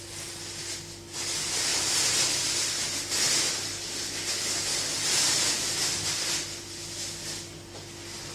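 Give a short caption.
Rubbing and handling noises with scattered clicks and knocks over a faint steady hum.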